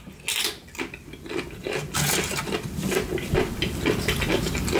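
Eating sounds: a utensil clicking and scraping irregularly against a food container, with chewing.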